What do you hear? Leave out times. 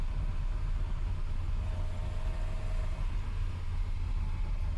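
Datsun Bluebird 510's four-cylinder engine running under way over a heavy low rumble, its pitch rising as it pulls through the revs.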